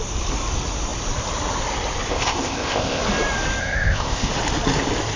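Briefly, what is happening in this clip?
Small waves washing onto a sandy beach, with wind rumbling on the microphone.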